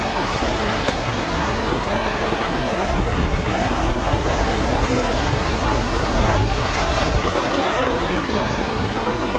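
Steady loud rushing noise, with wind buffeting the microphone in low, uneven gusts.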